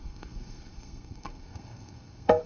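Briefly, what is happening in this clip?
Burning tyre fire crackling with scattered small pops.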